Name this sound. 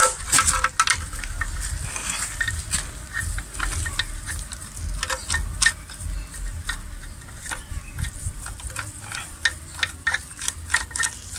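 ratchet wrench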